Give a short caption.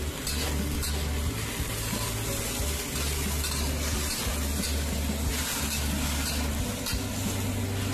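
Cauliflower and bell peppers sizzling in hot oil in a hammered wok, a metal spatula scraping and clinking against the pan as they are stir-fried.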